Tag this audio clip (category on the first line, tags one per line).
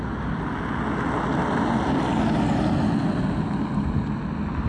Soundscapes > Urban
city
driving